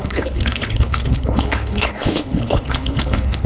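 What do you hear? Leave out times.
Close-miked eating of noodles in a creamy rosé tteokbokki sauce: wet slurps as the noodles are sucked in, and squelchy chewing, in irregular bursts.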